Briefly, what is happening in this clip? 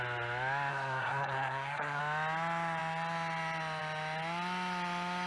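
Two-stroke chainsaw cutting through a tree trunk.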